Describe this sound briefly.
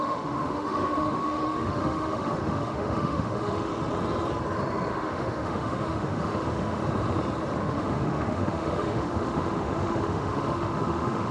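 Sur-Ron X electric dirt bike riding along, its electric motor whining.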